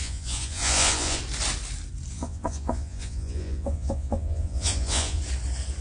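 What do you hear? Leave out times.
A watermelon being knocked on with the knuckles to judge its ripeness: two quick sets of three knocks, each with a brief pitched ring. Before the knocks, leaves and grass rustle as the vines are brushed aside.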